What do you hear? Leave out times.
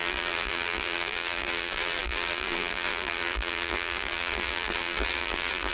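A spirit box, a radio scanner sweeping the AM band in reverse: loud, continuous static chopped by rapid clicks as it steps from station to station, over a steady low hum.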